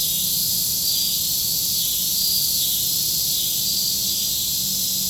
Stinging Nettle Trail, Ballwin, Missouri, USA - Stinging Nettle End
Out looking for pawpaws and made this recording from a bench at the end of the Stinging Nettle Trail before trail is washed out by the Meramec River to the east.
Missouri, United States, 9 September